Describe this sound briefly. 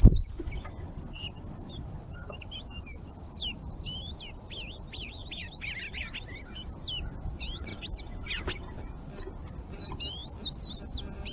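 Songbirds singing.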